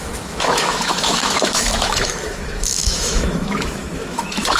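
Reeds and grass rustling and crackling close to the microphone in irregular bursts, over a faint trickle of water.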